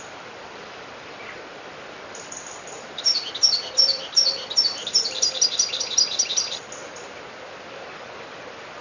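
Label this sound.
bird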